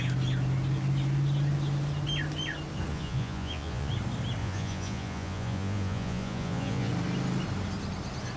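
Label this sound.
birds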